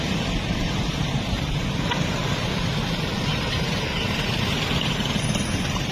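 Steady rumble of vehicle engines and road traffic close by, with one brief sharp click about two seconds in.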